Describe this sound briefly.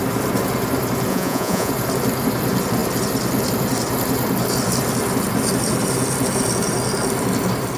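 Small metal lathe running steadily while a twist drill in the tailstock bores into a spinning steel workpiece, with the motor and drive humming in a few steady low tones.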